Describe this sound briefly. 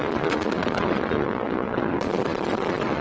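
Aerial fireworks display.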